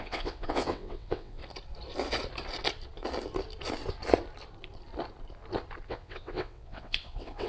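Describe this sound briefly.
Close-miked chewing and crunching of mouthfuls of braised chicken offal and rice, with a constant run of sharp mouth clicks and crackles.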